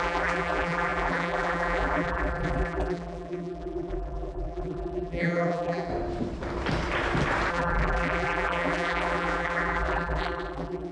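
An audience applauding in two rounds of about three to four seconds each, with a short spoken announcement between them.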